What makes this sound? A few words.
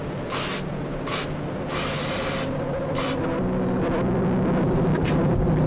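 hiss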